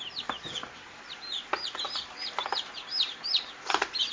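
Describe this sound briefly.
A group of newly hatched chicks peeping constantly, many short high chirps each falling in pitch.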